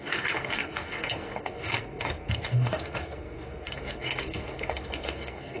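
Wrapping paper rustling and crinkling as it is folded and pressed around a small gift box, in quick, irregular crackles and taps.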